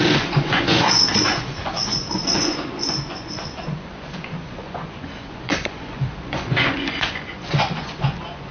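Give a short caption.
A kitten at play: irregular knocks, taps and scuffles of its paws and claws on a wooden tabletop and a hard plastic toy.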